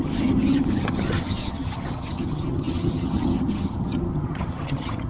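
Rustling and rubbing handling noise close to the microphone, with a couple of louder knocks about four and a half seconds in.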